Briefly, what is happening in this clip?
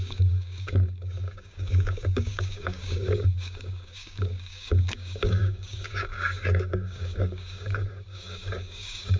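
Footsteps wading through tall, dry dead grass, the stems swishing and crackling against the legs, with scattered knocks and a steady low rumble from the body-worn camera moving on the walker.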